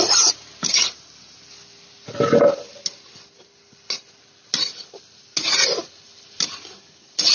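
Steel spoon stirring and scraping fenugreek leaves and potatoes in a metal karahi, in about nine short strokes a little under a second apart, the loudest about two and a half seconds in. The bhurji is being stirred to dry off the water the fenugreek has released.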